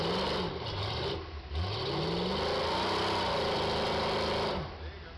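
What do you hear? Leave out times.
Rock buggy's engine revved hard in repeated bursts, its pitch rising and falling again and again as the buggy climbs a steep rock ledge.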